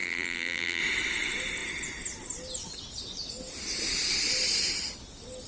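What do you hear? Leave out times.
A woman taking three slow, deep conscious breaths.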